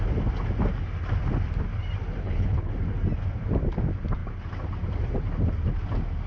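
Safari jeep driving on a rough dirt track: a steady low rumble of engine and road, with frequent irregular knocks and rattles from the bumpy ride, and wind buffeting the microphone.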